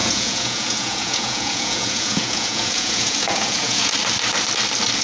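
Diced onion and garlic frying in a nonstick frying pan, a steady light hiss, with a few short taps in the second half.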